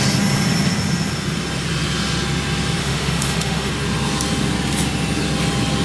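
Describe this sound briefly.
Steady droning hum inside the cabin of a parked Boeing 787-8, the sound of the airliner's air-conditioning and ventilation running.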